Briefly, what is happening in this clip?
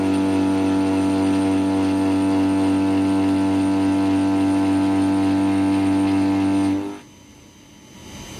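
Carbide end mill on a PM25 CNC mill roughing 4340 steel: a loud, steady pitched hum with a ring of overtones, held evenly through a long side cut.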